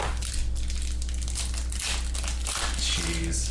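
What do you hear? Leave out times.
Plastic wrap on a sealed trading-card box crinkling and tearing under the hands as the box is opened, an irregular run of sharp crackles.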